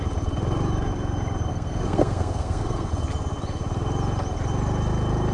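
Motor scooter's small engine running steadily during a ride, a fast even pulsing hum with no revving.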